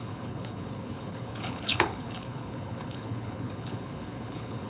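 Close-miked eating and drinking sounds: sipping a soft drink through a straw and chewing a burger, with small wet mouth clicks and one louder wet mouth sound about one and a half seconds in, over a low steady hum.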